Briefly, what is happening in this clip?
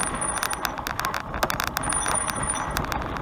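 Bicycle ridden along a rough woodland track: steady tyre and riding rumble with frequent small clicks and rattles from the bike over the uneven ground.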